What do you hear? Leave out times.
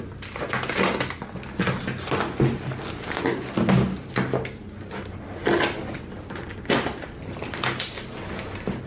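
Utility knife slicing through packing tape and cardboard on a taped cardboard package, the tape and cardboard crackling and crinkling in irregular bursts.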